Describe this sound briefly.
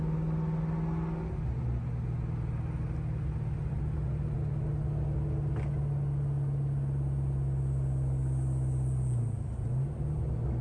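Car engine heard from inside the cabin while driving: a loud, steady low drone that swells under acceleration a couple of times and drops in pitch between gears.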